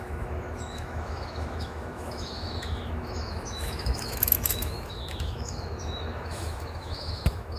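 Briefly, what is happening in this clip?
Small birds chirping over and over in short, high trills above a steady low rumble.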